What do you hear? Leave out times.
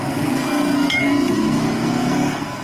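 A motor vehicle passing on the street.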